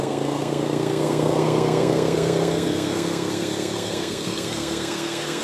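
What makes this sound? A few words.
vehicle engine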